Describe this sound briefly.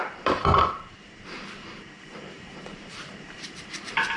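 Bench scraper chopping through logs of ricotta gnocchi dough onto a floured cutting board.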